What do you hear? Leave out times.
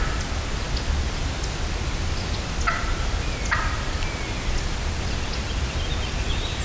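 Turkey calling.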